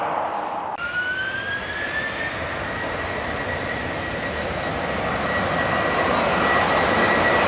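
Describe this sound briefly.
Airbus A330 jet engines.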